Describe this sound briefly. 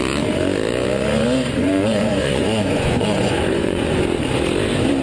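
Many off-road dirt bike engines running together in a pack, idling and blipping their throttles.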